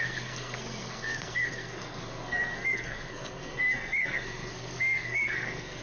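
A bird calling over and over: short rising-and-falling notes, mostly in pairs, about once a second, over a faint steady low hum.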